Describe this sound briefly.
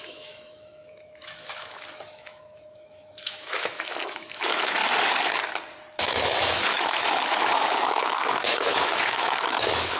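About 3 kg of hard lumpy bait poured from a plastic crate into a bait boat's hopper, the lumps rattling and clattering against the hopper and each other.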